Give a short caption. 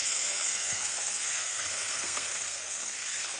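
Tomato pieces hitting hot oil in a kadai with mustard seeds and dried red chillies, sizzling loudly from the moment they go in and slowly dying down. A metal spatula stirs them, tapping and scraping now and then against the pan.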